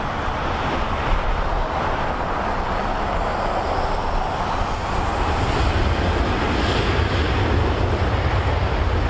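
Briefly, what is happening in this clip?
Jet airliner engine noise, a loud steady rumble and rush.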